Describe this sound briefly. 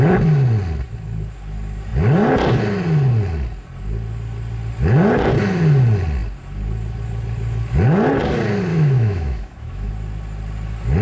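BMW M5 (F10) 4.4-litre twin-turbo V8 idling steadily.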